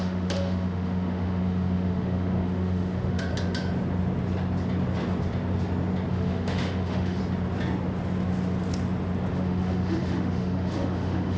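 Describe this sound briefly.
Stainless steel ladle and small steel serving bowls clinking and knocking on a steel counter as dal is served out, in scattered short clinks over a steady low kitchen hum.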